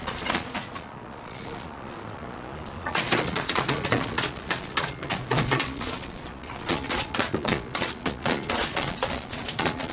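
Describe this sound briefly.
Gulls flapping and scrambling on a window ledge: a busy clatter of wingbeats and of feet and beaks tapping the sill.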